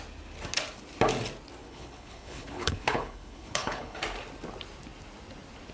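Willow (sally) rods rustling and knocking as they are woven over and under the ribs of a potato basket frame, in irregular clicks and scrapes.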